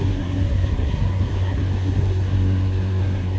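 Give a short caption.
Cessna Caravan seaplane's single turboprop engine and propeller droning steadily, heard inside the cabin during the takeoff run from the water and climb-out.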